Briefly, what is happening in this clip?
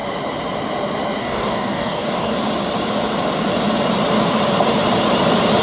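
Class 350 Desiro electric multiple unit approaching along the platform line: steady running noise of the train on the rails, growing steadily louder as it nears, with faint steady high tones over it.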